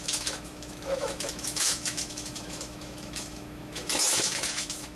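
Thin plastic wrap being peeled off a new Mac Mini, crinkling in irregular bursts, with the loudest crinkle about four seconds in.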